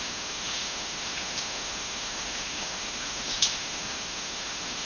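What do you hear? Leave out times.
Rain falling on leaves and palm fronds: a steady hiss with scattered single drops striking leaves.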